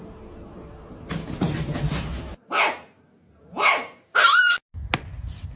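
A puppy barking: three short, high yips about a second apart, the last the loudest.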